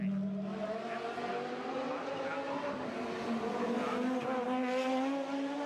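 Audi Sport quattro S1 rally car's turbocharged five-cylinder engine running hard under power, its note climbing slowly and steadily as the car pulls.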